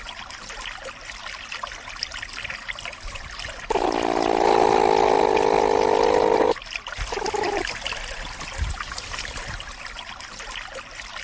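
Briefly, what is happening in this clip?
Platypus growl.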